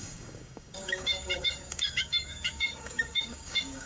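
Bird calls: a run of short, high chirps repeating several times a second, starting about a second in.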